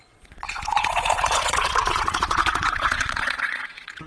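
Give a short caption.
Guinness stout poured from a can into a glass.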